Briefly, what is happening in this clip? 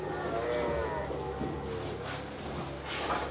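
Red deer stags roaring in the rut: several drawn-out calls overlapping, wavering in pitch, with a few sharp clicks.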